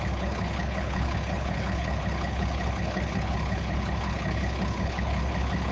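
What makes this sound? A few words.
truck engine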